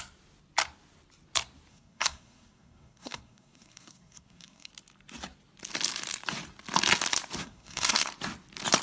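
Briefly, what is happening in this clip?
Hands pressing and squeezing slime, making sticky pops and crackles.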